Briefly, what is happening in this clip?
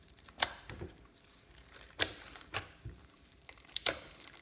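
Hands kneading and stretching thick white slime: sticky squelches and crackling pops in irregular bursts.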